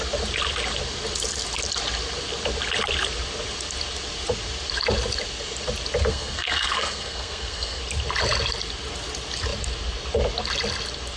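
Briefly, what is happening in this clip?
Kayak paddling on calm water: the paddle blades dip and splash.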